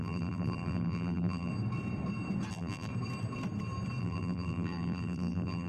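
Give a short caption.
Industrial double-shaft shredder running empty, its cutter shafts turning with nothing to cut: a steady machine drone with a steady high whine over it and a few scattered clicks.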